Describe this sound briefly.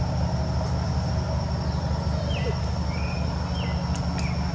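Outdoor ambience.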